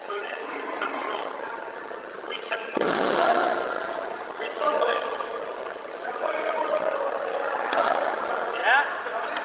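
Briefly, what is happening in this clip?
Many voices chattering and echoing in a large sports hall, with a few sharp thumps.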